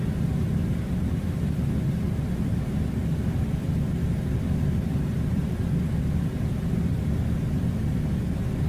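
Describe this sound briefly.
Air conditioning running: a steady, loud low rumble with a faint hiss above it.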